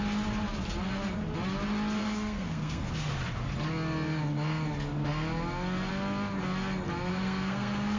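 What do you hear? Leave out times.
Rally car engine heard from inside the stripped cabin, running hard under racing load, its revs rising and falling again and again through the run, over steady road and tyre noise.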